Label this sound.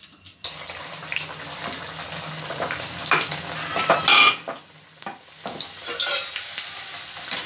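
deep frying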